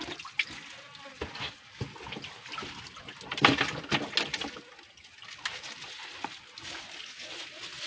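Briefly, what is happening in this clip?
Hands and feet splashing and sloshing in shallow muddy water among stones, with irregular sharper splashes.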